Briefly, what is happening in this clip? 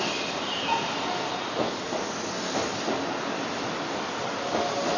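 Keihan 9000-series VVVF electric train pulling out of a station platform, its wheels clicking and knocking over the rails as it gathers speed.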